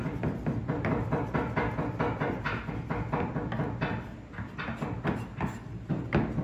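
Chef's knife rapidly chopping lime leaves fine on a wooden cutting board: a quick run of knocks, several a second, easing off briefly a little past the middle.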